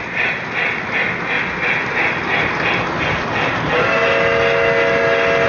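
Model steam locomotive's sound system chuffing in a steady rhythm, about two to three chuffs a second; about four seconds in, its steam whistle sounds and holds for about two seconds.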